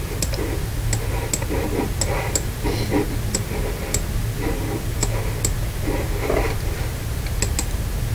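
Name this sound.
computer mouse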